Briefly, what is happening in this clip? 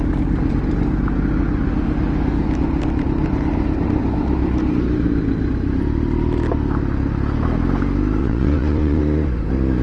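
Motorcycle engine slowing down.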